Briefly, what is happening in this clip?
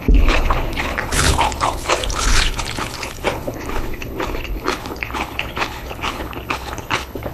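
Close-miked eating of spicy cold noodles and kimchi.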